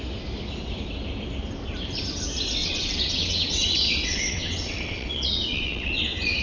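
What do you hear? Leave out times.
A dense chorus of many small birds chirping and twittering without pause, over a low steady rumble.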